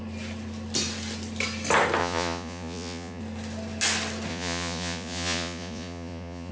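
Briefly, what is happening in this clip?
A spatula scraping and clinking against a mixing bowl in several short bursts as financier batter is scraped into a piping bag, over a steady low hum.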